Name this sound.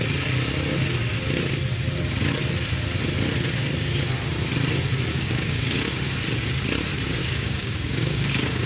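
motorcycle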